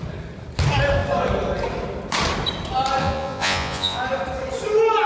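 Badminton racket striking a shuttlecock, three sharp hits about a second and a half apart, each ringing out in a large hall.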